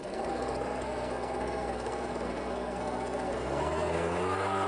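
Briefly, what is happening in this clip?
Husqvarna 125B handheld leaf blower's two-stroke engine starting up and running at a steady idle.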